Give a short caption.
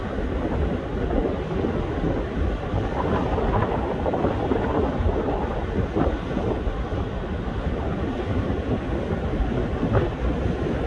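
Steady rumbling noise of a ship's deck crane's machinery at work holding a suspended load, mixed with wind.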